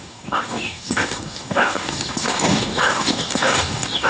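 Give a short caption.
Irregular footfalls of a horse and a person on soft arena sand, with small birds chirping in the background.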